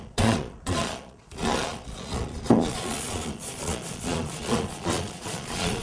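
Sheetrock plane rasping down the cut edge of a drywall sheet to shave off bumps, in repeated scraping strokes. The strokes come about two a second at first, then faster and running together.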